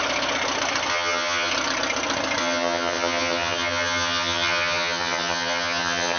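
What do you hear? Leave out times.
GMC Scenicruiser bus's diesel engine idling steadily with its rear engine compartment open, a slow, regular throb in the low rumble.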